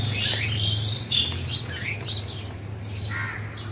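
Small birds chirping and calling, many short notes and quick gliding chirps, with a run of rapid repeated high notes near the end, over a steady low hum.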